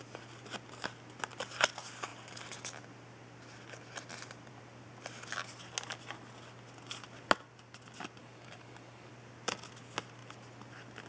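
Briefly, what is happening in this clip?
Close handling noise: a paper jewellery card rustling and crinkling between fingers, with scattered small clicks and taps.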